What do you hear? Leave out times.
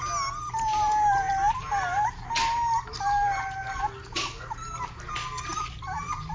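Rottweiler puppies whining and crying, several high, wavering voices overlapping without pause, with a few short splashes of water being stirred in a bowl.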